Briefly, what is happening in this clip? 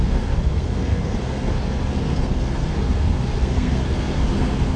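Gyroplane's propeller engine running steadily at low power while taxiing.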